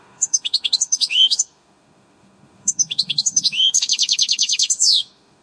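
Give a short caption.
European goldfinch singing.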